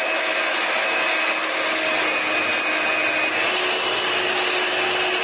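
Electric hand mixer running steadily, its twin beaters beating an egg into creamed butter and sugar. Its motor whine steps up slightly in pitch about three and a half seconds in.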